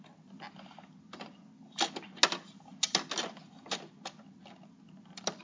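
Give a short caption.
Hard plastic clicks and knocks from a toy garbage truck's red side-loading arm and a plastic toy garbage can being worked by hand: a dozen or so sharp clicks at irregular intervals.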